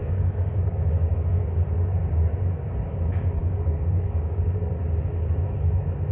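A steady low rumbling hum, unchanging throughout.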